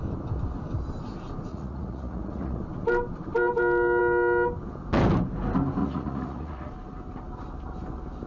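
Car horn honked in two short toots and then a held blast of about a second, over the steady road noise of a car driving in traffic. Just after the horn comes a loud, sudden thump.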